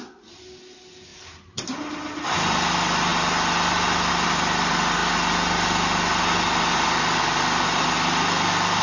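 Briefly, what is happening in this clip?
Richpeace four-head CNC pattern sewing machine stitching quilting lines through fiber-filled jacket panels.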